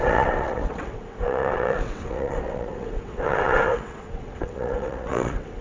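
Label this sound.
breathing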